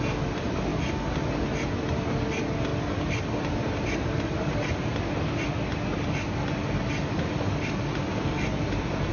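High-speed drawtape rolling bag-making machine running, with a short sharp stroke about every three-quarters of a second as it cycles through each bag, over a steady mechanical hum and hiss.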